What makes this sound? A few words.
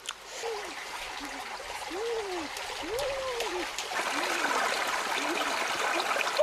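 stream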